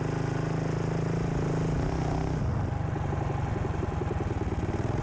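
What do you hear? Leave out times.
Modified Predator 212 single-cylinder four-stroke engine on a Mega Moto 212 mini bike, ridden under way. It runs loudly and steadily, its pitch climbing and dropping back several times as the throttle is opened and eased off.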